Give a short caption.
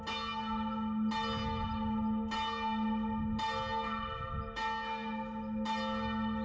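The four-bell peal of a church tower, largest bell in G-flat, rung together in full for the noon ringing.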